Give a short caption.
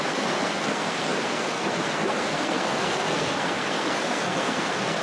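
Fast-flowing creek water rushing steadily over shallow rapids.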